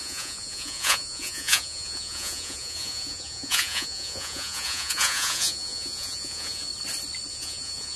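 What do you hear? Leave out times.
Steady high-pitched insect drone.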